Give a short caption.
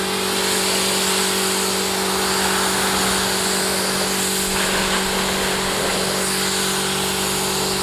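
Pressure washer running steadily: the pump motor hums under the hiss of the high-pressure water jet spattering onto a mud-caked car body.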